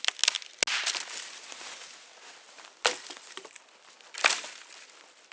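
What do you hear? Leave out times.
Dry dead wood cracking and snapping as branches are broken off a fallen dead tree.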